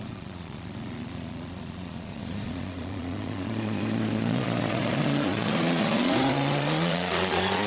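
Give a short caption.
Toyota 80-series Land Cruiser engine revving repeatedly, its pitch climbing in steps and dropping back, as it works over a slippery trail.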